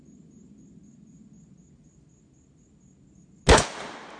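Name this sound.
rifle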